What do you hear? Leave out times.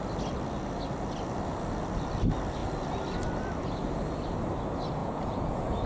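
Outdoor ambience.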